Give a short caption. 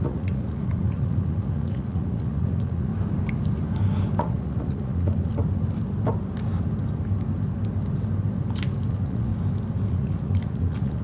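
Hand pressing and rubbing raw steaks in a tray of marinade and chopped onion: soft wet squishing with scattered small clicks.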